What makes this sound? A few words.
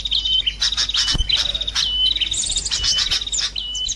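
bird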